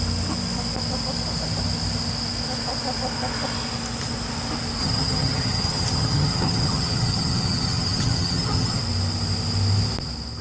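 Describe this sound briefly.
Steady high-pitched insect chorus with a low rumbling noise under it, and now and then soft chicken clucks.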